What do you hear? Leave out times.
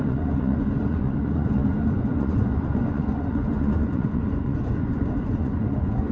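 Tobu 6050 series electric train running at speed, heard from inside the front car: a steady running and rolling noise with a low hum and a faint, steady high whine.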